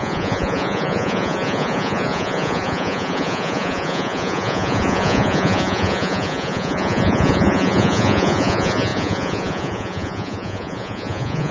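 Sea waves, a steady rush of surf that swells and eases slowly.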